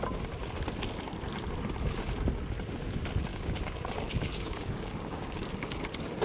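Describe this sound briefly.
Mountain bike riding over a stone-paved trail: wind buffeting the camera microphone and the tyres running over the stones, with scattered clicks and rattles from the bike.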